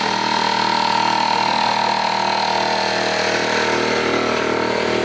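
Small pancake air compressor running steadily, a motor drone with a higher whine that fades out about halfway through.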